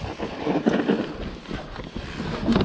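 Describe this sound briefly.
Mountain bike descending a rough dirt singletrack: wind buffeting the microphone over tyre noise on the dirt, with the bike knocking and rattling over bumps and the noise rising and falling with speed.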